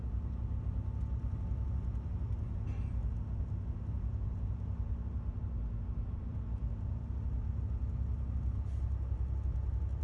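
Steady low rumble of a semi-truck's engine and road noise heard from inside the cab while cruising on the highway, with a faint hum that fades out about seven and a half seconds in.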